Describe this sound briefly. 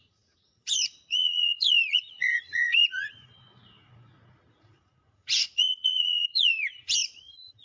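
Oriental magpie-robin singing.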